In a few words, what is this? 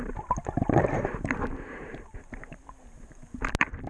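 underwater water movement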